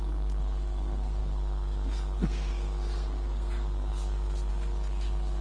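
Steady electrical mains hum in the microphone and sound system, a low buzz with a long series of evenly spaced overtones, holding at one level throughout. A faint short sound comes just before the middle.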